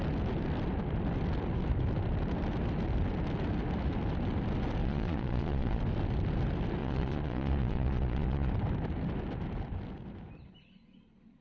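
Steady road and wind noise of a car in motion, heard from inside, fading out about ten seconds in. Faint bird chirps follow near the end.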